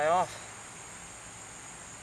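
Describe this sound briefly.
Steady high-pitched insect chorus running on and on.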